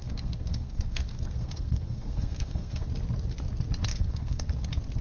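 Burning logs in a fireplace crackling and popping irregularly over a steady low rumble, with one louder pop a little over one and a half seconds in.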